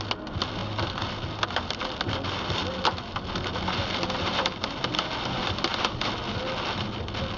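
Heavy rain pelting a car's windscreen and body, heard from inside the car: a dense hiss full of sharp drop impacts over a steady low road hum.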